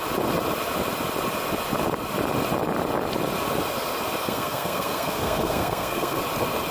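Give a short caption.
Wind noise rushing over the camera microphone of a moving bicycle, with road traffic passing in the lanes beside it. Irregular short thumps of buffeting break through the rush.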